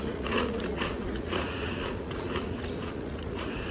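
Chewing a mouthful of crisp dill pickle wavy potato chip: faint, irregular crunches that thin out after about a second and a half.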